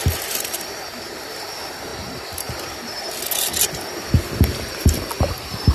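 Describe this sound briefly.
Water splashing and trickling in short bursts as a scoop net is worked through a shallow stream among rocks, over a steady high hiss.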